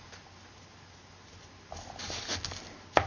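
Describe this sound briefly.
Hands pressing and smoothing glued fabric and paper onto a journal cover on a cutting mat: soft rustling, with a few light taps and clicks scattered through.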